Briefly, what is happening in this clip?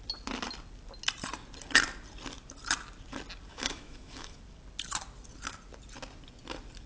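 Chewing and crunching of fried chicken wings.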